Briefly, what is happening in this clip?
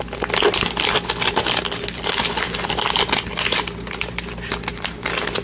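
Foil Pokémon trading-card booster pack wrapper being torn open and crinkled in the hands: a dense, irregular run of sharp crackles and rustles.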